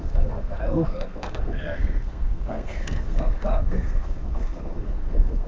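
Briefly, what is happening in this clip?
Wind buffeting the microphone with a steady low rumble.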